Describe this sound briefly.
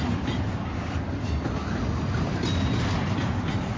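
Double-stack intermodal freight train's well cars rolling past.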